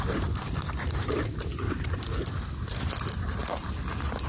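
A horse grazing through a plastic grazing muzzle: irregular crunching as grass is bitten off and chewed through the muzzle's hole, with one sharper snap late on.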